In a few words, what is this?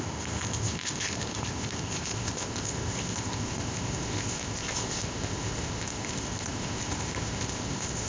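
gum wrapper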